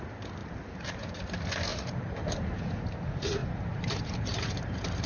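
Small die-cast toy cars and plastic toy parts clicking and clattering against each other as a hand rummages through a pile of them: a scattering of separate clicks, over a steady low rumble.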